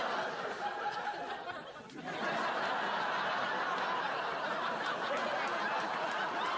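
Sitcom studio audience laughing in a long wave that dies down about two seconds in, then swells into a second wave of laughter that carries on.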